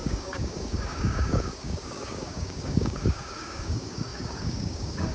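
Outdoor ambience with wind buffeting the microphone in uneven low rumbles.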